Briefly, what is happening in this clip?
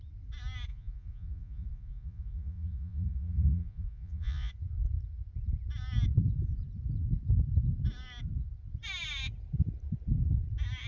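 A bird calling.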